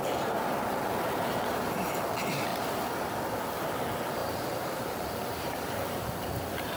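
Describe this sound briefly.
Steady street traffic noise.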